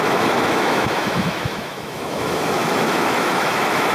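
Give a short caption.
Small waves washing up and back over a sandy beach.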